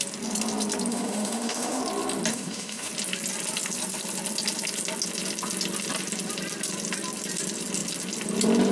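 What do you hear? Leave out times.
Quail eggs frying in oil on an electric griddle pan: a steady sizzle dotted with many small crackles and pops.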